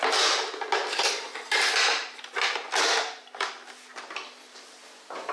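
Hard plastic scraping and clicking as the filter head of a Tetra EX 800 Plus canister filter is seated on the canister and its side locking clips are worked shut. It comes as a string of short scrapes and knocks that grow quieter over the last couple of seconds.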